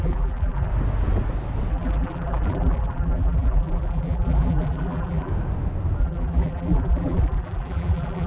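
Steady city road traffic noise with a continuous low rumble, as heard riding a sightseeing bus.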